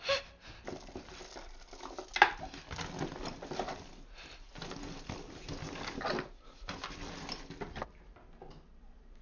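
A short muffled moan through a taped-over mouth, then rustling, clattering and clicks of things being rummaged through in a dresser drawer, with one sharp knock about two and a half seconds in; it quietens near the end.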